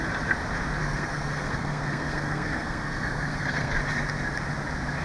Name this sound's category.
Soundscapes > Nature